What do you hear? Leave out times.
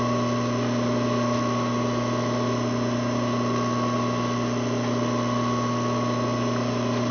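A steady background hum made of several fixed pitches, unchanging; the hand stitching itself cannot be heard.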